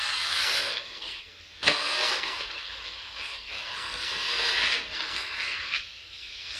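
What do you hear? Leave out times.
Radio-controlled off-road car running on a dirt track, its noise swelling and fading as it moves around the circuit.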